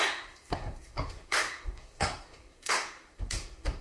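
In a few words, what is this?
hand clapping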